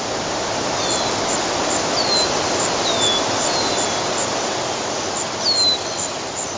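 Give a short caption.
Outdoor nature ambience: a steady wind hiss.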